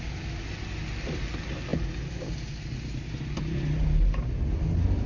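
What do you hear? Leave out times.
Inside a car's cabin in rain: a steady low rumble of engine and wet road.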